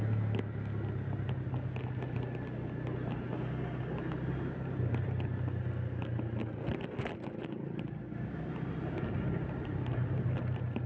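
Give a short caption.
Old Yamaha Vega underbone motorcycle's single-cylinder four-stroke engine running on the move, its note easing off and picking up again a few times, with scattered crackling clicks.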